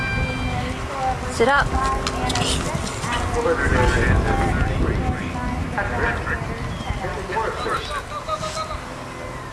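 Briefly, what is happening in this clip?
A show-jumping horse cantering on grass, its hoofbeats under steady wind noise on the microphone.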